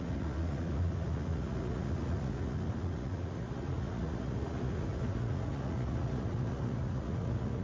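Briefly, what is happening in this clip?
Atlanta airport's Plane Train, a rubber-tyred automated people mover, running steadily at speed through its tunnel, heard from inside the car: a constant running rumble with a low motor hum.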